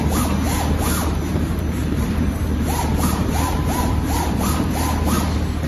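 Garment pattern plotter's inkjet print-head carriage moving across the paper: its drive motors give short rising-and-falling whines, a few a second, in a run near the start and another from about three seconds in, over a steady low hum.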